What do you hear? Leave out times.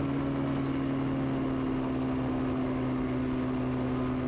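Powered parachute's engine and pusher propeller running at a steady speed.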